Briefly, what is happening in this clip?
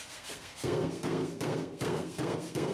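Hand block sanding of FeatherFill G2 polyester primer on car body panels.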